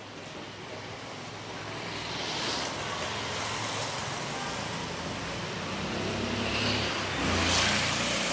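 Street traffic noise with a motorcycle engine coming closer, growing louder and passing by near the end.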